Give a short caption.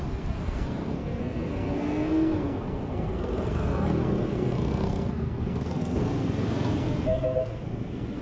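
Steady low wind rumble buffeting a GoPro's microphone as it rides along on a moving bicycle.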